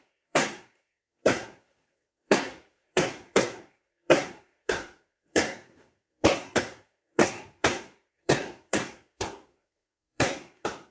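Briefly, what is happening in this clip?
Latex balloons being popped one after another: about forty sharp bangs, often in quick runs of two to four, each with a brief echo.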